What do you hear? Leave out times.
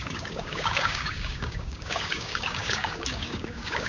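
Hands working in wet mud and shallow water: irregular squelching, trickling and small splashes.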